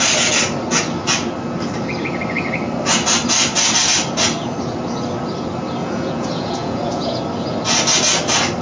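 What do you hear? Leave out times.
Cactus wren scolding at a cat under the tree.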